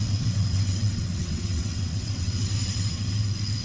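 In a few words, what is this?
freight train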